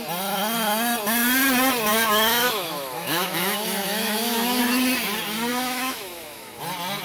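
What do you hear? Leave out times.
Small two-stroke gas engine of a 1/5-scale HPI Baja-based RC car running laps, its pitch rising and falling continuously with the throttle through the turns, with two brief lulls.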